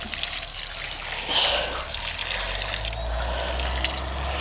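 Water sprinkling from a plastic watering can's rose onto loose garden soil, a steady trickle, over a low rumble that grows louder in the second half.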